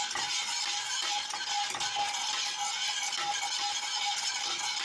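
A utensil stirring a thin cocoa, sugar and cornstarch mixture quickly round a stainless steel pot: steady liquid swishing with many small repeated scrapes and clinks against the metal.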